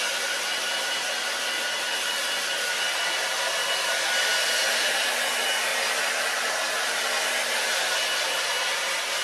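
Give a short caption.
Hand-held hair dryer blowing steadily, an even airy rush with a faint low hum.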